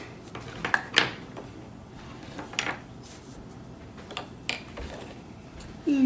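Light scattered taps and rustles of a hand moving a sheet of drawing paper on a wooden tabletop, the strongest about half a second in. Near the end a voice starts a steady, even hum.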